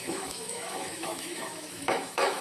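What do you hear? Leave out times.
Minced garlic and onion sizzling in oil in a nonstick frying pan while a spatula stirs and scrapes them.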